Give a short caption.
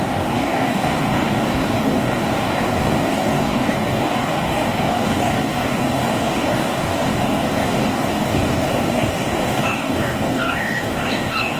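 Swollen, muddy brook rushing steadily over low stone weirs.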